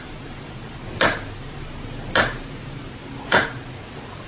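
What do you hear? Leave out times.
A kitchen knife slicing through a halved avocado and knocking on a wooden cutting board.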